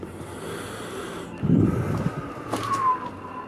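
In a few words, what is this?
handling noise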